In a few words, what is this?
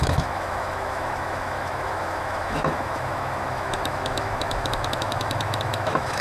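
computer keyboard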